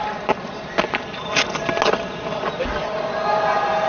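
Cricket stadium ambience between commentary lines, with a few scattered claps and one loud, sharp knock about two seconds in.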